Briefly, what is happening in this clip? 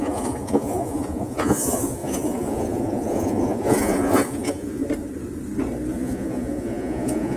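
Car engine and tyre noise heard from inside the moving car's cabin, a steady low hum.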